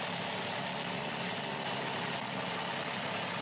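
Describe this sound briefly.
Rotary hammer driving a 4-1/4 inch hole saw into brick, running continuously in a steady, dense hammering grind with a thin high whine above it.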